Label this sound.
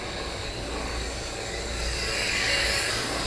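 RC airplane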